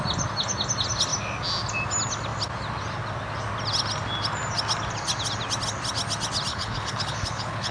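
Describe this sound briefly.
Barn swallows twittering in rapid runs of short, high chirps: fledglings begging to be fed.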